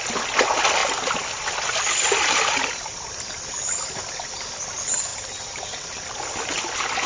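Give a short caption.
A shallow stony stream running, with water pouring and splashing off wet laundry as it is lifted, dipped and swished by hand in the current. The splashing swells and fades several times.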